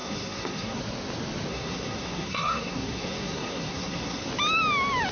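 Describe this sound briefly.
Kittens meowing with high, thin calls.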